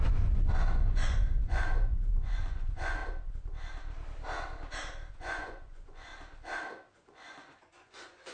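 Rapid, heavy breathing, about two gasping breaths a second, over a low rumbling drone that starts loud and fades out about seven seconds in.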